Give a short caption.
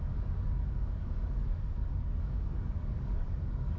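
A car driving, with a steady low road and engine rumble.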